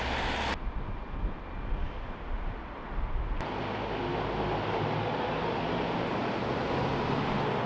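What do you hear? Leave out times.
Road traffic on a busy city street: cars and a double-decker bus passing, with steady engine rumble and tyre noise.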